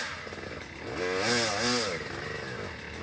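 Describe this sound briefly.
Off-road dirt bike engines revving up and down again and again under load on a steep dirt climb, sometimes more than one at once.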